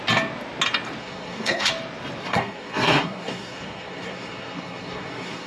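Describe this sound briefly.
Metal hardware clinking and knocking as bolts and flat washers are fitted into the holes of a bed rack's metal armor panels and legs.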